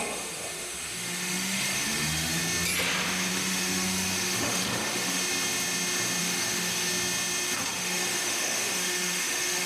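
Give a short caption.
Tire-cutting machine running as it turns a large foam-filled loader tire against its cutter.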